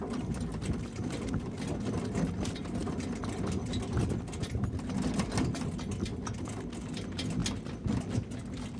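Pony-drawn cart rolling along a dirt track: a steady low rumble with a busy rattle of small clicks from the cart, harness and hooves.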